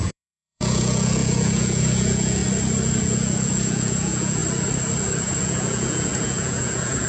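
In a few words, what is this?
engine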